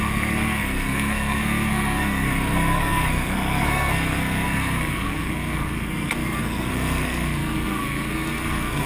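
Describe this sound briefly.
ATV engine running as the quad is ridden over a muddy trail, its revs rising and falling.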